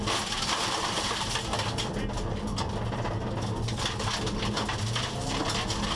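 Subaru rally car's flat-four engine running hard under load, heard from inside the cabin, with gravel and stones clattering against the underside.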